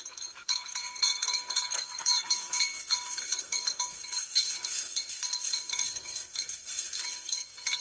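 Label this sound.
dog bell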